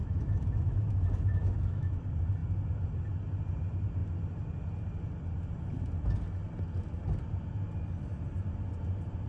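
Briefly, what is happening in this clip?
Engine and road noise of a small bus on the move, heard inside the cabin.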